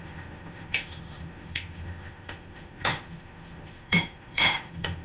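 Metal spoon clinking against a plate in a handful of separate strikes while seasoning is stirred into cooked buckwheat, the loudest clink about four and a half seconds in. A faint steady low hum runs underneath.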